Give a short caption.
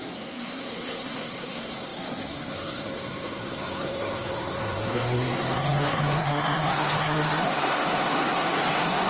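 6-litre V8 of an HDT Blue Meanie Commodore, with cold air intake and full exhaust, running at full load on a chassis dyno during a power run, its revs and loudness climbing steadily.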